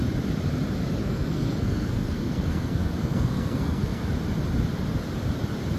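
Wind buffeting the microphone in a steady low rumble, over the wash of ocean surf breaking on the beach.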